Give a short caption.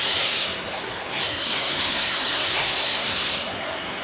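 Vacuum cleaner running on a wooden floor, its hiss swelling and easing in four long strokes as the floor nozzle is worked back and forth.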